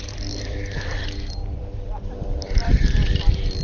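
Spinning fishing reel being cranked against a hooked fish, its gears whirring steadily, with a run of ratcheting clicks about three seconds in.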